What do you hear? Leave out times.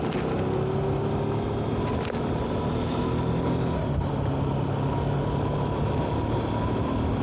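Bajaj Pulsar NS 200 motorcycle's single-cylinder engine running under way, its pitch rising and falling with the throttle, over a steady rush of wind and road noise.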